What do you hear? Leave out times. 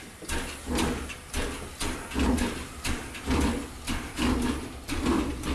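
Steam locomotive.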